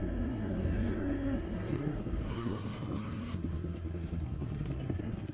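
Honda CRF150RB dirt bike's four-stroke single-cylinder engine running while ridden, the revs rising and falling with the throttle, then dropping back toward idle in the second half. A brief high-pitched squeal comes about two and a half seconds in.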